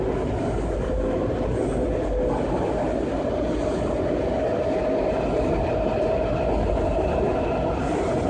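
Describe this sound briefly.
Metro railcar running, heard from inside the car: a steady, dense rumble.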